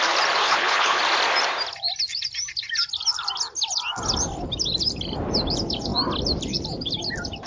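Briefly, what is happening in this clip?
A flock of birds chirping.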